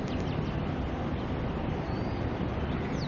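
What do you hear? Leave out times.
Steady low rumble of a ship's engine, with birds chirping over it.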